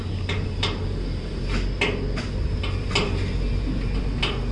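Small sharp clicks and ticks at irregular intervals as wire ends and a plastic connector are handled and fitted, over a steady low hum.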